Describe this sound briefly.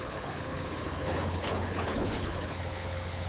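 Komatsu PC490LC excavator's diesel engine running steadily with a low hum, while its demolition grapple crunches and clatters against boards and brickwork as it grips and pulls debris out of a wall.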